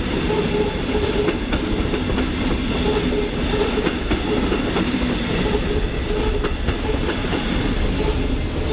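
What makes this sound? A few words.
train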